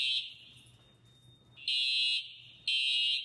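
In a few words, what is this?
fire alarm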